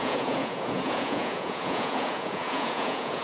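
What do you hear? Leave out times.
A freight train of mostly empty container flatcars passes at speed, its wheels clattering over the rail joints in a steady, even rhythm.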